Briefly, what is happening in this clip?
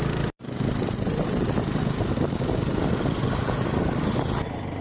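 Small motorcycle and scooter engines running at low speed on a wet road.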